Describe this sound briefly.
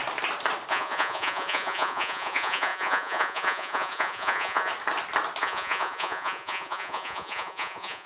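Applause from a small seated audience.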